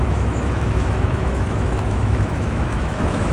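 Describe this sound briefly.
Steady rain falling, with water dripping off a roof edge.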